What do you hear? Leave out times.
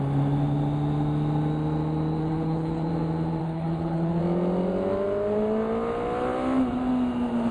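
Car engine heard from inside the cabin at speed on a track, its note rising and falling with the revs.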